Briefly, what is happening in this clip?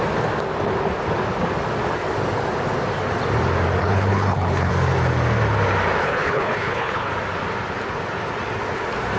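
Steady rush of city street traffic noise heard while moving along the road, with cars passing.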